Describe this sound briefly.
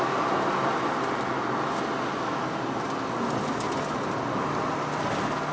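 Car engine running under load with tyre and road noise, heard from inside the cabin while driving on a track.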